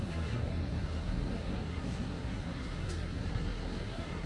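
An engine running steadily with a low drone, and a single sharp click about three seconds in.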